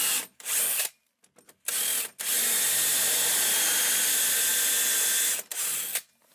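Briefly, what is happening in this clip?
Cordless DeWalt drill boring into wood through a 3D-printed drill guide.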